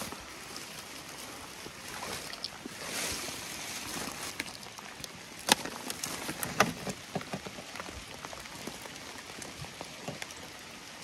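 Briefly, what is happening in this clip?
Dry leaves and leaf mold rustling and crunching as a hand digs through them in a plastic tote.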